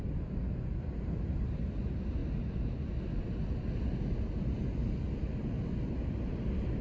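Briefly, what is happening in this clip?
Steady wind rumbling on the microphone over the wash of ocean surf breaking against the rocks below.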